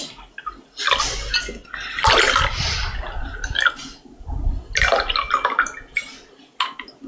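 A drink poured from a metal cocktail shaker into glass tumblers, splashing in several short pours, with a few clicks near the end.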